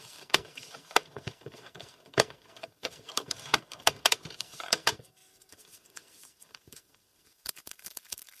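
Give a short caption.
Handling noise from taking apart a Roborock S7 MaxV robot vacuum: plastic clicks, scrapes and rattles of the housing, brush parts and a screwdriver.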